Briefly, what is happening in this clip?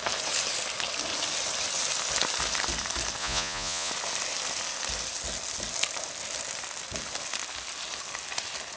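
Two eggs sizzling in melted butter in a frying pan as they are scrambled.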